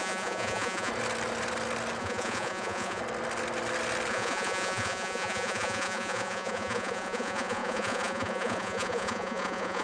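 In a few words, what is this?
vacuum cleaner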